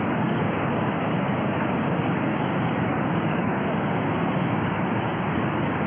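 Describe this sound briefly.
The Yamuna River in flood after heavy rain: a loud, steady rush of fast floodwater pouring through a rocky gorge.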